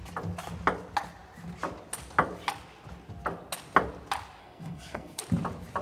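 Table tennis rally: the ball clicks sharply off the table and the bats in quick alternation, about three hits a second.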